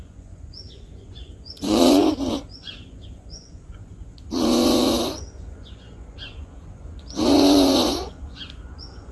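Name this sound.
squirrel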